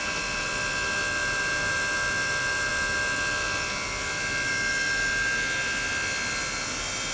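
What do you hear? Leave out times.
Flow-through ultrasonic system running: the ultrasonic transducer drives the water-filled bottle and tank while water circulates through the tubing.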